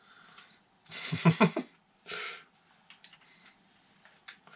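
A brief vocal sound about a second in, then a breath, then a few faint clicks of plastic LEGO pieces being picked up.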